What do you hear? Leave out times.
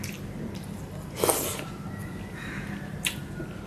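Wet squelching of a hand mashing and mixing rice into thin masoor dal in a steel plate, in short irregular squishes.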